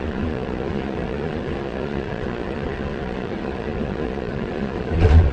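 Steady low background hum of the room, like a fan or appliance running, with a single dull low thump about five seconds in.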